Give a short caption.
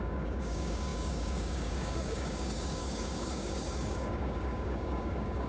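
Diesel locomotive engine idling close by, a loud steady low rumble.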